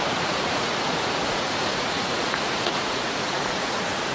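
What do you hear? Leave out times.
The Taurach mountain stream rushing steadily over its rocky bed, an even hiss of running water.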